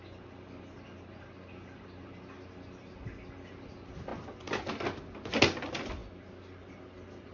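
A paper shopping bag rustling and crinkling in several loud bursts midway through, as a Maine Coon cat pounces on it and knocks it onto its side; a soft thump comes a second before. Faint steady room hum otherwise.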